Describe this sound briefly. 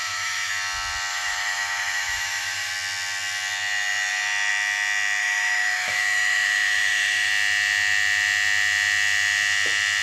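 Ufree cordless hair clipper motor spinning up with a rising whine and running steadily, with a few clicks.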